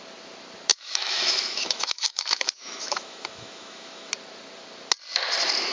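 Two sharp shots from an FX Impact PCP air rifle, about four seconds apart. Each is followed by about a second of noisy rustle and a quick run of clicks.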